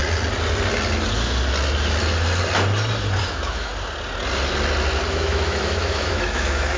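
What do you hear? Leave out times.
School bus engine revving up and down over and over.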